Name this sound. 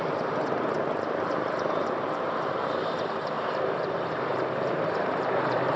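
helicopter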